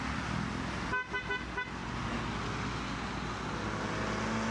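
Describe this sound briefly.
A stream of classic and sports cars driving past one after another, their engine notes and tyre noise swelling and fading as each goes by.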